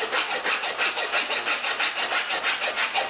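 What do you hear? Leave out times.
A steel file rasping along a wooden axe handle, shaping it. The strokes come fast and even.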